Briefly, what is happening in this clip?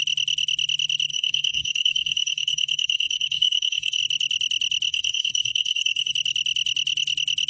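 Long-tailed tree cricket (긴꼬리, Oecanthus longicauda) singing one continuous, even trill with no breaks. The recording was made at 26 °C, a temperature that sets the trill's pulse rate.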